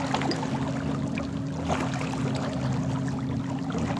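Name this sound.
trolling motor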